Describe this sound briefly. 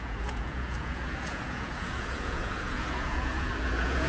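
Road traffic on a city street: cars passing one after another over a steady low engine rumble.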